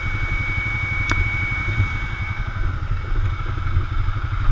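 ATV engine idling steadily, with a steady high-pitched whine that stops about halfway through. A single sharp metal click about a second in as the winch hook is fastened.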